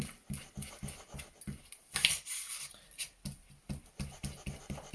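Glue stick rubbed back and forth across a sheet of paper on a tabletop, in quick even strokes about three times a second, spreading a fresh layer of glue.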